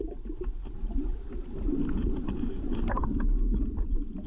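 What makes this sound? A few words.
water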